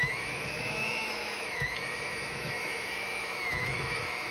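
Electric kitchen mixer running steadily, beating cream cheese and sweetened condensed milk into cheesecake batter. Its whine dips in pitch briefly three times, as the beaters bog down in the thick mixture.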